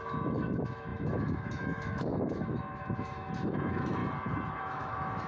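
A bell ringing on after a strike, several steady tones hanging in the air and slowly fading. Wind buffets the microphone in irregular gusts, the loudest sounds here.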